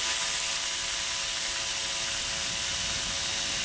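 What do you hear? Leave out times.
Weight-shift microlight trike's engine and propeller throttling up for the takeoff run. The pitch rises in two steps.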